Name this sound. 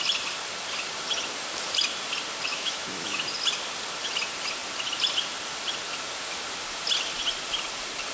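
bird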